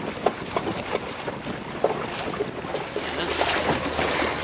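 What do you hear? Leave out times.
Small waves slapping and splashing against a small boat's hull while under way, with many short splashes, over wind blowing across the microphone.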